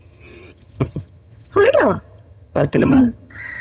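Bullocks lowing: three short moos about a second apart.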